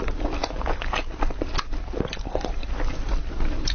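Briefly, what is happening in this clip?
Close-miked mouth sounds of eating braised pork and wide glassy noodles: wet chewing, biting and lip smacks.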